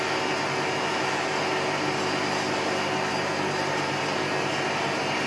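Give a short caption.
1988 Bavelloni PR 54 straight-line glass edging machine, with five grinding wheels, running steadily: a constant motor hum with several fixed tones.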